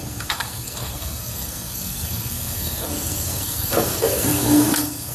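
Chalk scraping along a blackboard in a long wavy line while a wheeled cart rolls across the floor: a steady hiss that builds and grows louder, with a few knocks.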